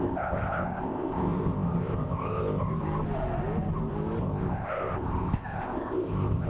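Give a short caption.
Turbocharged Lexus 1UZ-FE V8 (HX40 turbo) in a Nissan 200SX drift car, heard from inside the cabin. It revs up and down over and over through the drift, with tyres squealing and skidding.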